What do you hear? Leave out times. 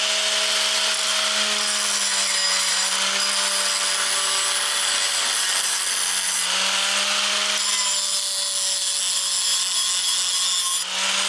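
Electric angle grinder running under load, grinding into galvanized steel harrow parts. The motor hum sags and recovers in pitch as the disc is pressed into the metal over a steady grinding hiss.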